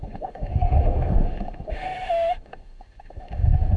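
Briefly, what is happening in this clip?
Scuba diver breathing underwater through a regulator, about nine breaths: each a short hiss of inhaling.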